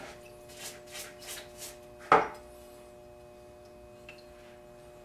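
Brush scrubbing a carburetor part over a plastic bowl of water in quick strokes, about three a second. About two and a half seconds in comes a single sharp knock as the brush is put down into the bowl, then only a faint steady hum.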